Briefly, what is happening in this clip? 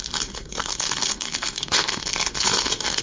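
Foil trading card pack being torn open and crinkled by hand.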